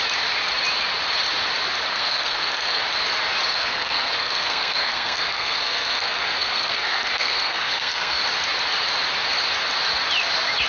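Crickets chirring steadily on one high pitch, with a single click about two-thirds of the way through and a few short bird chirps near the end.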